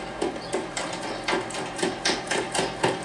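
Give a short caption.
Thick Yorkshire pudding batter beaten by hand in a plastic jug: a rapid, rhythmic clicking and slapping of the utensil against the jug and through the batter.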